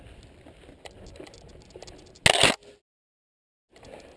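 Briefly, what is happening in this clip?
Mountain bike rattling and clattering over rocky trail, with a low rumble and many small ticks from the tyres and bike.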